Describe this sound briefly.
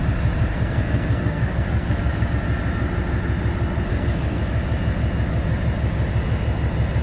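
Class 56 diesel locomotive's Ruston-Paxman 16-cylinder engine running with a steady, fast pulse.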